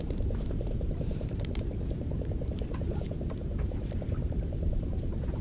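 Scattered light clicks and rustles of a fish being unhooked and pushed into a mesh keep net, over a steady low rumble.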